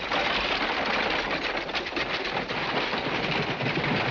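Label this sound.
horse hooves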